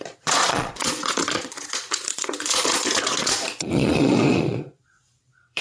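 Clear plastic blister tray of a Hasbro action-figure package crackling and snapping in rapid clicks as it is handled and pulled apart to free the figure, then a fuller rustle of plastic for about a second.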